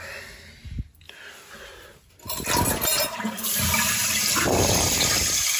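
Kohler toilet flushing with its tank lid off: water rushes loudly through the tank and bowl, starting suddenly about two and a half seconds in after a quieter stretch with a light knock.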